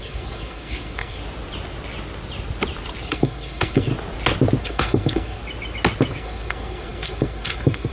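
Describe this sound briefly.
Knife chopping into the heart of a felled palm trunk.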